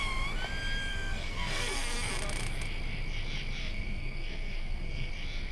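Rural summer evening ambience. A steady high insect trill runs throughout and turns into a regular chirping about three times a second from halfway through. A few short whistled calls and one steeply falling call come in the first two seconds, over a faint low rumble.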